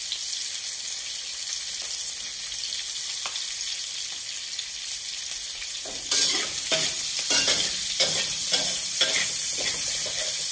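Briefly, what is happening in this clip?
Onion and bell pepper pieces sizzling in hot oil in a metal wok, stirred with a metal spatula that scrapes and clinks against the pan.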